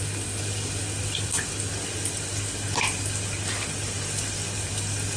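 Sliced onions frying in a little oil in a saucepan, giving a few sparse sharp pops over a faint low steady hum; the loudest pop comes about two and a half seconds in, and another comes near the end.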